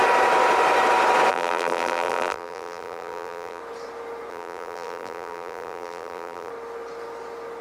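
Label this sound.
heavy machinery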